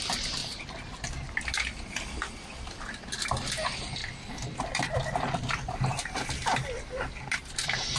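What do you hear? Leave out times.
Prague Ratter puppies eating dry kibble from a stainless steel bowl: irregular crunching and small clicks of kibble and teeth against the metal.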